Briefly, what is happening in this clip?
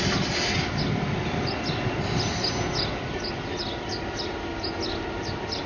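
BR 232 'Ludmilla' diesel locomotives, with 16-cylinder Kolomna engines, rolling slowly by with empty timber wagons, engines running with a steady drone.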